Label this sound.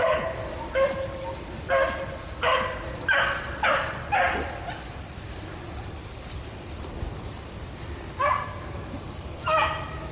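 beagle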